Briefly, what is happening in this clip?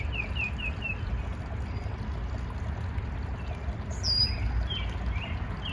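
Wild birds calling.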